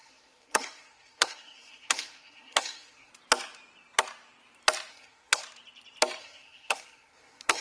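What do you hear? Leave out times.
Two large knife blades, one in each hand, chopping into a dead tree trunk.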